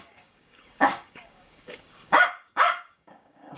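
A dog barking: several short, separate barks spaced irregularly.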